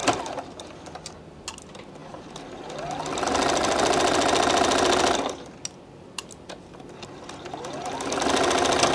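Juki sewing machine stitching through layered quilt pieces in two short runs, the motor speeding up at the start of each. A few light clicks come between the runs.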